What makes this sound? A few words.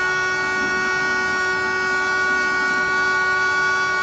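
air pump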